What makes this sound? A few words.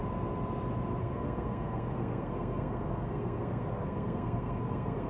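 ship engine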